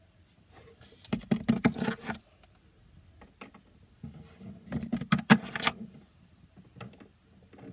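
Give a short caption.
Bursts of clicking and tapping as small toys are handled and set down on a hard surface, with a few single knocks.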